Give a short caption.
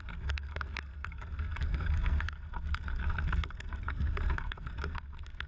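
Riding in the rain: wind rushing and buffeting over the camera microphone of a moving motorcycle with a steady low rumble, and many small ticks of raindrops hitting the camera.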